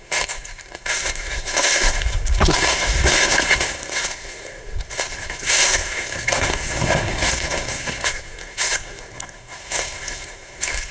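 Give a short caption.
Footsteps crunching through dry fallen leaves and brushing through bamboo and undergrowth, making irregular crackling and rustling.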